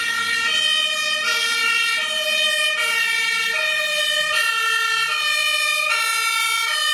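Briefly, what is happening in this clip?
German two-tone fire engine siren (Martinshorn) sounding on fire trucks driving under emergency signal, the high and low notes alternating steadily. The trucks' diesel engines rumble underneath as they pass.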